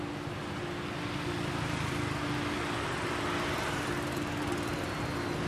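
Road traffic on a bridge: motorbikes and cars passing, the noise swelling a little about a third of the way in as a group of motorbikes comes by. A steady two-note low hum runs underneath.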